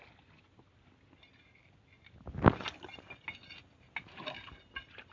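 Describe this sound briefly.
A metal bar being jabbed into gravel and rock under shallow muddy water: scattered knocks and scrapes of metal on stone with some water sloshing.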